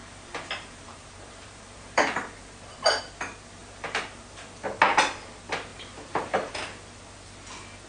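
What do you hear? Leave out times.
Spoons and forks clinking irregularly against small dessert plates and tea glasses on saucers as several people eat at a table. The clinks are short and sharp, some in quick clusters.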